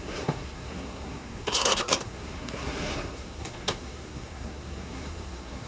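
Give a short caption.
Scattered light clicks and taps from handling a plate and a plastic slip-trailer bottle.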